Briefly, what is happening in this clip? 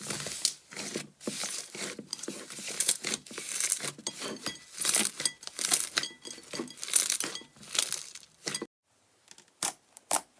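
Hands squishing slime. First comes a dense, continuous wet crackling as a hand presses through jelly slime under a layer of small beads.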